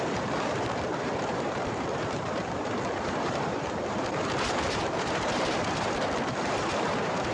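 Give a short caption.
Wind rushing over the microphone of a motorcyclist riding at speed, mixed with road and engine noise.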